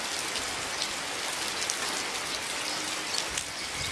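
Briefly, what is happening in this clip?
Steady rain: a dense even hiss dotted with many close, distinct drop hits.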